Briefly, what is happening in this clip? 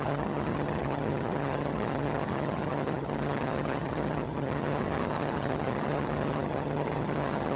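Car driven at speed on a race track, heard through a camera mounted outside on the front of the car: a steady, dense rush of wind on the microphone mixed with engine and tyre noise.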